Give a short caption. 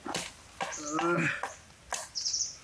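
Knife chopping on a wooden cutting board, a string of sharp, irregular chops in several short runs with pauses between them.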